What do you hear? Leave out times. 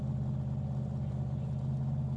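Turbocharged drag-race engines running loudly at the starting line, a steady deep idle.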